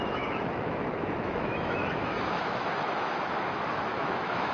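Ocean surf: a steady, even wash of waves, with a few faint high chirps near the start.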